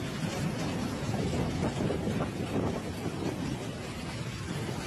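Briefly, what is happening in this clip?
Wind buffeting a phone's microphone: a gusty low rumble and rush that rises and falls.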